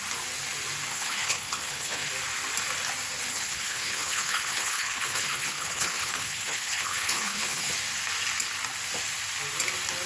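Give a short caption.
Sliced onions sizzling in hot oil in a kadhai as they are stirred, with a steady frying hiss and scattered light clicks.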